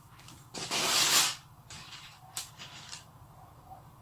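Handling noise from a strand of plastic craft pearls being worked onto a pin cushion: one loud rustle about a second in, with a few light clicks and taps around it.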